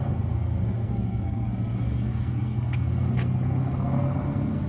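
Race car engines running as cars roll slowly down the pit lane: a steady low engine drone that fades after about four seconds, with two short clicks a little after three seconds.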